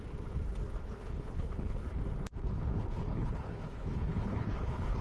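Steady low rumble of wind buffeting the microphone outdoors, with a faint steady hum underneath; the sound cuts out for an instant about two seconds in.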